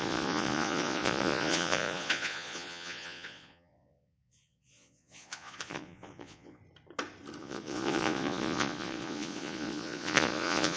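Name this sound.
toy car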